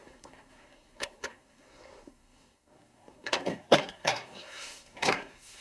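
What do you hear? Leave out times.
Carpet tiles and a flat metal tool being handled on an office floor: scattered knocks and scrapes.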